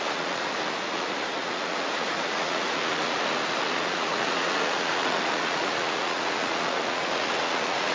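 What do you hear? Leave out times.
Ocean surf breaking and washing up on a sandy beach.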